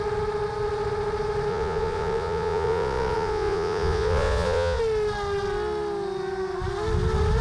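Mini quadcopter's brushless motors and propellers whining steadily in flight, heard from the onboard camera. About halfway through, the pitch splits into several tones that bend up and down as the motors change speed through a turn, then rises near the end, over a low rumble of air on the microphone.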